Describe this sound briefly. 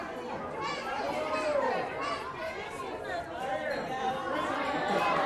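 Many overlapping voices of small children and adults chattering in a large room, with no single clear speaker.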